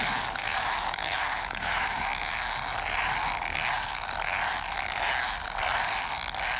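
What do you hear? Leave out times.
Zipline trolley running along a steel cable: a steady whirring rush that starts suddenly and keeps going.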